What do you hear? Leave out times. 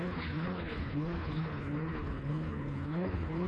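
Ski-Doo Summit X 165 Turbo snowmobile's two-stroke turbocharged engine being ridden, revving up and down over and over with quick throttle swoops.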